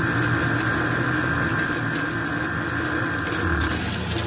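A vertical milling machine drilling a hole in a metal block with a twist drill: a steady motor and spindle whine with a few light clicks. The higher part of the whine cuts off about four seconds in.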